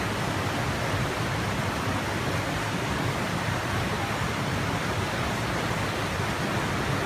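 Steady rushing noise with no distinct events, and a single short click near the end.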